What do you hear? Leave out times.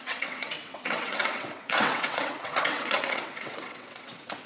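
Door spring rattling and twanging as a puppy plays with it.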